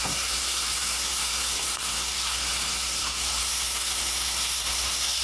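Steady sizzle of burger patties cooking in a cast iron skillet, with a single light tap about one and a half seconds in. A little before three and a half seconds in, an aerosol can of edible food-colouring spray joins with a brighter, stronger hiss as it is sprayed onto a bun.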